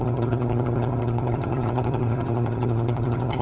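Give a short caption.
Drill press motor running steadily while a small bit drills through a thin steel plate, with scattered sharp clicks and scrapes as the bit cuts the metal.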